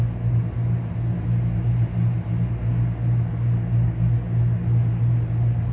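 A steady low mechanical hum that wavers slightly, with a faint hiss above it.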